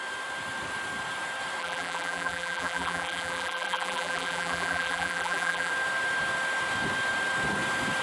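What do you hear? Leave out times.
Bee vacuum's motor running steadily with a high, constant whine.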